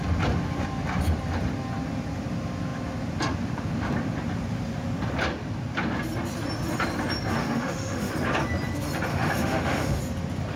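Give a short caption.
JCB crawler excavator's diesel engine running steadily under load as its bucket digs and scrapes into a rocky slope, with many sharp knocks and clatters of rock and stones breaking loose and tumbling down.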